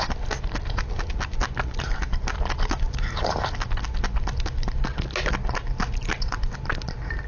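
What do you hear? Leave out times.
A person eating spicy soft-tofu ramen and bibimbap.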